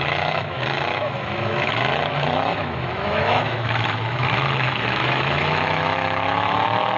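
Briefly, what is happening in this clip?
Several demolition derby cars' engines running and revving at once, their pitch rising and falling as the drivers accelerate and back off.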